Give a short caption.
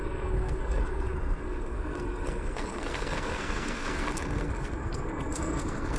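A vehicle ridden along a rough dirt trail, recorded on board: a steady rumble with many small clicks and rattles from the bumpy ground.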